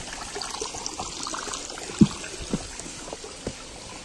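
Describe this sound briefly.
Shallow creek trickling over rocks, with irregular footsteps on a rocky trail scattered through it.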